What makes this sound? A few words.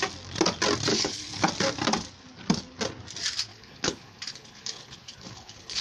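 spinning top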